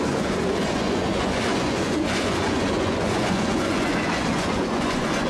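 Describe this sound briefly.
Freight train cars rolling past, steel wheels clattering steadily over the rails.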